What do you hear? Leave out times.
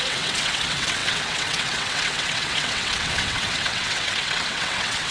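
Steady rain falling on rooftops and a flooded street, a continuous even hiss of rain.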